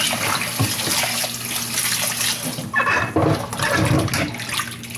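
Tap water running over raw chicken feet as they are rinsed, with a few short knocks of handling in the second half.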